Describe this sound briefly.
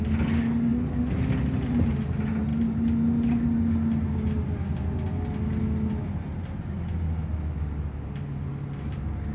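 Bus engine and road noise heard from inside the passenger saloon while driving.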